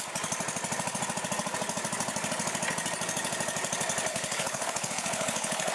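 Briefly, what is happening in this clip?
Sears Suburban garden tractor engine running with a fast, even chatter while the tractor works its front blade, pushing dirt back into a trench.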